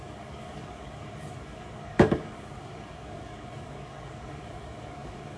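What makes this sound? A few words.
jug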